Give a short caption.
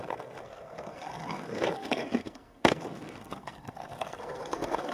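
Skateboard wheels rolling over rough, gritty concrete, swelling and fading as the board passes by several times.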